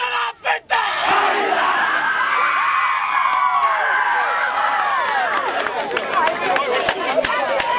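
A football team performing a haka: two short shouted calls, then many voices shouting together without a break, with many sharp smacks in the second half, typical of hands slapping chests and thighs.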